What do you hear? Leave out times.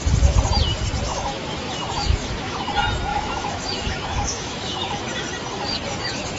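Several wild birds calling in the tree canopy.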